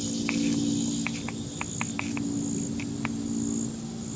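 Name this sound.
birdshot pellets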